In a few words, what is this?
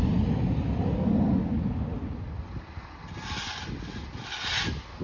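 ambience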